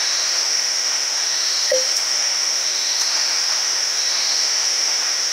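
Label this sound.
insect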